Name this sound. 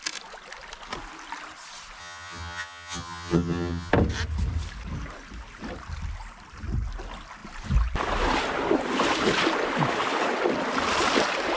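creek rapids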